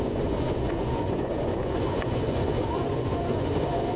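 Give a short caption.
Steady rumble of road and engine noise inside a moving car, picked up by the dashcam's microphone, with faint whistling tones coming and going.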